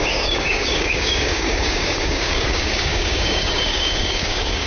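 Outdoor ambience by a shallow flowing stream: a steady rush of water with a low rumble of wind on the microphone, and a few short bird chirps in the first second or so.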